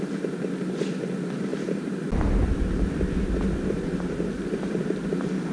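Steady low hum of ambient noise in a large open building. About two and a half seconds in, a gust of wind buffets the microphone with a low rumble that fades over the next few seconds.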